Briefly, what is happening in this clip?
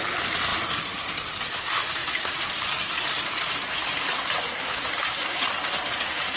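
Battery-powered Plarail toy train, the E001 Shiki-shima model, running on plastic track.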